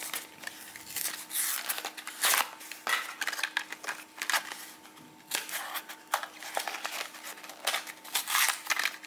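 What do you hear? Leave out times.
Toy car blister pack being torn open by hand: the plastic blister and cardboard backing crinkle, crackle and tear in a rapid, irregular string of noises.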